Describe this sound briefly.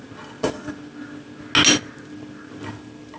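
Steel spoon clinking against a nonstick pan and a ceramic bowl as fried boiled eggs are lifted out one by one: a handful of separate light clicks.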